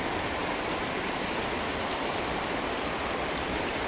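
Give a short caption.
River water rushing steadily over rocks and riffles.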